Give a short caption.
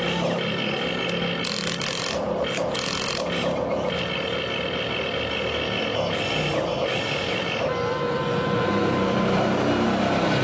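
Remote-control toy excavator's small electric motors and gearboxes whining as the boom, arm and bucket move, with several short rattling bursts as the bucket works the sand.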